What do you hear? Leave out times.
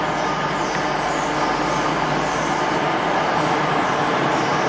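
A pair of Class 325 electric mail units approaching through a covered station: a steady rush of wheels and running gear that grows slowly louder as the train nears.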